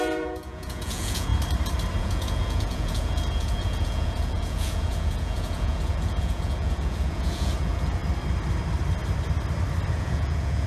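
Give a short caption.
Diesel locomotive air horn sounding a chord in seven blasts, the last two longer and nearly run together, over the steady low rumble of the train. After the last blast the rumble of the passing train carries on.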